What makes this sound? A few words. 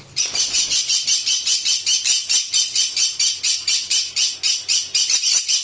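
conure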